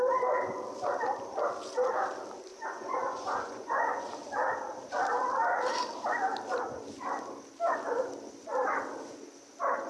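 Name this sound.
hound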